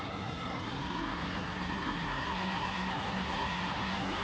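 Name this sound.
vehicle engine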